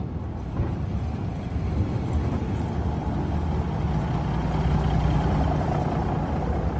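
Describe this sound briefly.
Diesel railcar train with Cummins NTA855-R1 engines, one under each car, running slowly past at close range over a steel truss bridge.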